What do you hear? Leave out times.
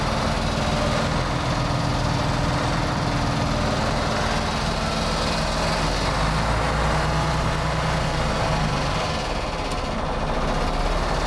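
Diesel engine of a Western Star 4700 dump and plow truck running at a steady idle, heard up close by the chassis.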